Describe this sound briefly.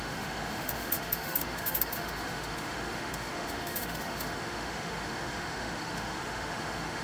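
Steady low rumble and hiss of a car cabin's background noise.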